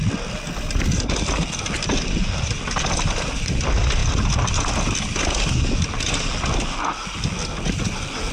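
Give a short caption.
Mountain bike descending a dry dirt trail at speed: tyres rolling over dirt and stones.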